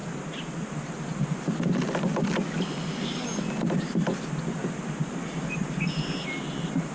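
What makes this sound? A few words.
fishing reel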